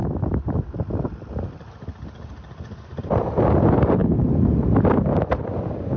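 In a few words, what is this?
vehicle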